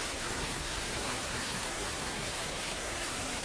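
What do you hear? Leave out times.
Steady rushing noise with no distinct events.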